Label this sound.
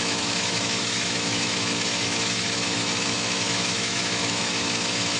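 sewing machine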